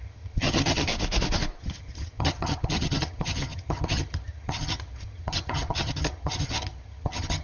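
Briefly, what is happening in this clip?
Scratchy, irregular strokes of writing on paper.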